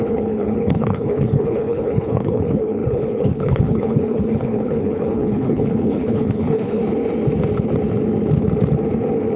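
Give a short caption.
Wind rushing over the microphone and rolling noise from a knobby-tyred bike riding along a concrete road, with a steady hum underneath.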